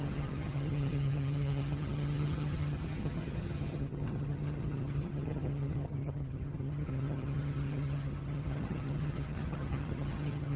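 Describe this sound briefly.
A USRA Tuners-class dirt-track race car's four-cylinder engine running hard, heard from inside the car. Its pitch rises and falls several times as the throttle is lifted and reapplied.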